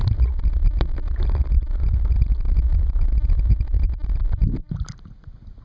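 Loud, muffled low rumble and crackle of water against a camera held underwater. It drops away sharply about four and a half seconds in, as the camera comes up out of the water.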